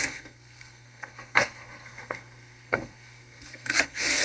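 Kitchen knife slicing celery stalks lengthwise on a cutting board: a crisp scraping rasp as the blade runs through the stalks at the start and again near the end, with three sharp knocks of the blade on the board in between.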